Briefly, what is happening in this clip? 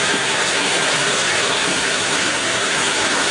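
Land Rover Defender 110's Td5 five-cylinder turbodiesel engine running steadily at low revs as the truck crawls through deep muddy water.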